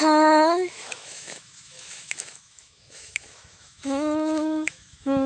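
A woman's unaccompanied voice singing wordless hummed notes: one slightly rising note near the start, then after a pause of about three seconds two shorter notes near the end.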